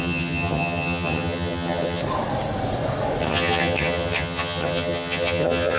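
A steady high-pitched insect chorus, with a pulsing high trill that stops about a second in. Scattered light clicks and knocks come through in the second half.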